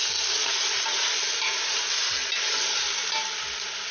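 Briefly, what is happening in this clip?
Chunks of veal and grated onion sizzling in oil in a stainless steel pressure cooker, being seared, while a wooden spoon stirs them and knocks against the pot now and then.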